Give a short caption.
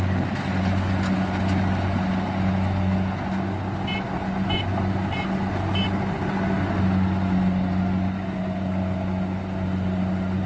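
Rice combine harvester running steadily as it cuts and threshes rice, a continuous low engine drone.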